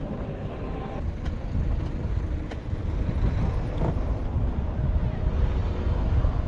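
City street traffic noise with a steady low rumble and a few faint ticks.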